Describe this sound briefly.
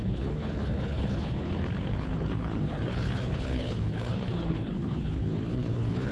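Pit bike engines revving on and off the throttle, their pitch rising and falling again and again.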